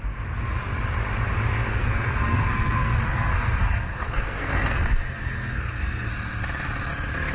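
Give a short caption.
Motorcycle engine running under way.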